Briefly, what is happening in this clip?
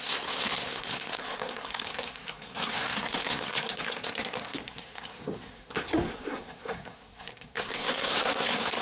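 Clear plastic plant sleeve crinkling and rustling as a potted peace lily is unwrapped.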